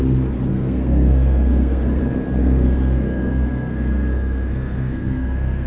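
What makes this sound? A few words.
drone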